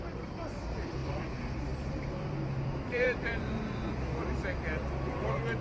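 Busy city street ambience: a steady low hum of idling traffic engines with snatches of passers-by talking, one voice clearest about two and a half seconds in.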